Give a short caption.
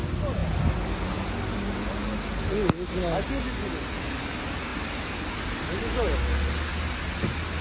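Steady hiss of rain and tyres on a wet city street.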